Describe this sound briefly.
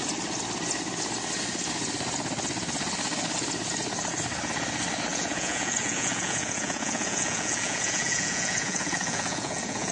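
Steady, loud noise of a hovering Mi-17-type transport helicopter's rotor and turbines, mixed with the rush of fast-flowing floodwater.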